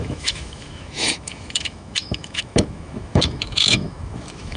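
Metal clicks and light scraping of an M14 rifle's rotating bolt being turned and worked free of the steel receiver during field stripping. About eight separate clicks, a few of them sharper than the rest.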